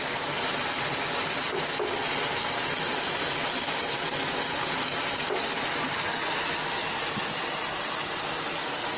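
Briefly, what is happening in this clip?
Chicken wings sizzling steadily in a frying pan as the spicy adobo-style sauce cooks down, with a few sharp clicks of a metal spoon against the pan as they are stirred.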